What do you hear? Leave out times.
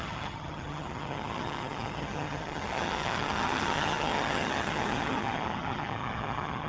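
Road traffic on a busy city street: a steady rumble of cars and buses.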